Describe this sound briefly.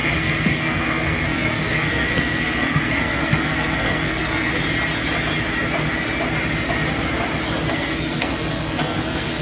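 Boat engine running steadily underway: a constant drone with a thin, steady high whine over it.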